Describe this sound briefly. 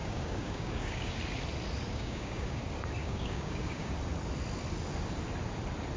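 Steady outdoor ambience of water splashing from a rockery fountain into a pond.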